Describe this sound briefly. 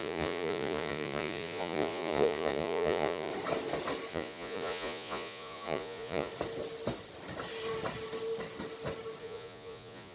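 Kintetsu 1000 series electric train pulling away and running past, with a steady hum under many quick clicks of the wheels over rail joints and points.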